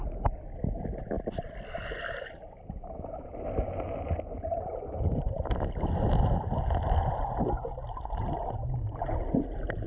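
Stream water sloshing and gurgling close to the microphone, with many small knocks and splashes; the sound is muffled, with little treble.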